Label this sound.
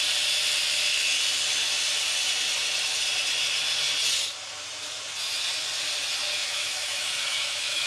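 power tool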